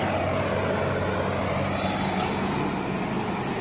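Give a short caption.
Caterpillar hydraulic excavator's diesel engine running steadily under load as it digs mud.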